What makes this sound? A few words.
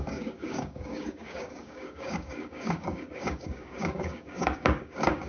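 hand plane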